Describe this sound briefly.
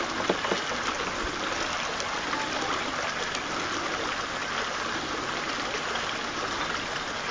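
Steady outdoor background hiss of the dry bush.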